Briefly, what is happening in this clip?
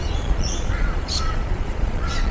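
Birds calling outdoors.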